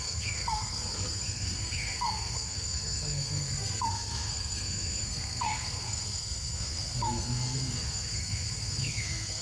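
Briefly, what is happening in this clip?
Forest ambience: a steady high-pitched insect drone.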